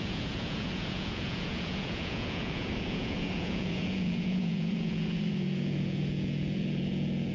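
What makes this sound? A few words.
tractor engine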